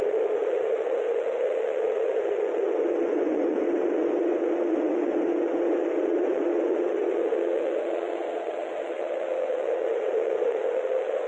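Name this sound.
noise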